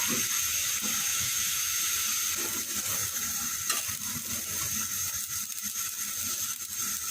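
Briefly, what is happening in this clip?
Pointed gourd and potato curry simmering and sizzling in a wok, with a steady hiss. A metal spatula stirs through it and now and then scrapes or clicks against the pan.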